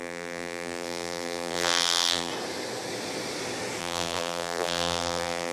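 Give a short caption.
Bosch Premium Electric Duo XXL (BSG81380UC) 1400-watt canister vacuum motor running with a steady hum and rush of air, quiet for a vacuum.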